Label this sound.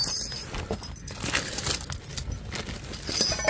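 metal hardware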